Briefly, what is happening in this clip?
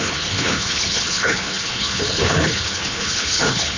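Beef chunks with mushrooms and onions sizzling steadily as they sear in a cast-iron skillet over high heat.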